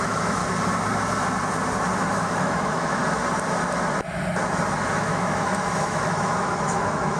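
Scania P94GB sweep-suction truck's diesel engine and sweeper machinery running with a steady loud drone as the truck drives slowly and turns on wet pavement, with a brief dip in level about halfway through.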